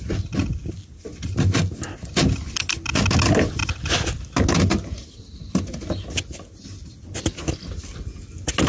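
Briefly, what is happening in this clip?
Hands handling a car's in-line fuel filter and its plastic quick-connect fuel line fittings: irregular clicks, knocks and scrapes.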